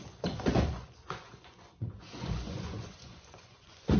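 Foil-wrapped gift boxes being handled and opened: rustling and crinkling of metallic wrapping paper, with a few knocks of the boxes, the loudest about a second in and near the end.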